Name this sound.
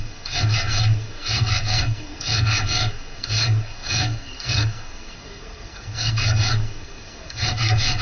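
hand file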